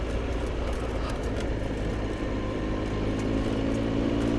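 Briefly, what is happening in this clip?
Triumph Tiger Explorer 1200's three-cylinder engine running on the road.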